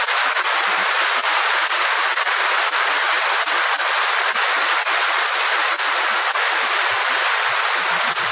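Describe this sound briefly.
Loud, steady hissing noise on an action camera's microphone, like friction or wind noise, broken by several sudden, brief dropouts to silence.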